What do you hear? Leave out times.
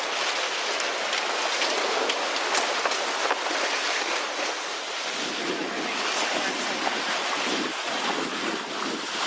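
Wind buffeting the microphone over the steady rush and splash of water along the hull of a sailing yacht under way, with small crackles and ticks scattered through it and gentle swells in level.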